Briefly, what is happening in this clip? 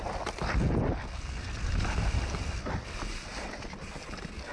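Propain Tyee 29-inch enduro mountain bike running down a dirt bike-park trail: continuous tyre rumble and rattle over the ground.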